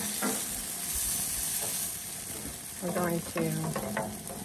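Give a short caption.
Chicken drumsticks sizzling on the grates of a gas grill: a steady hiss.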